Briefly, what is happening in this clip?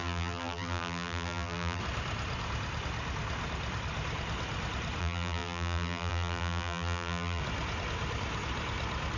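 Small diesel tractor engine running steadily at an even speed while pulling a plough.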